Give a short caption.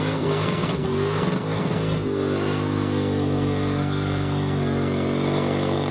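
Car engine held at high revs through a burnout, the rear tyres spinning and squealing in the smoke.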